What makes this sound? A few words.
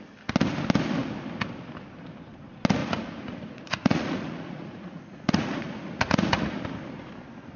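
fireworks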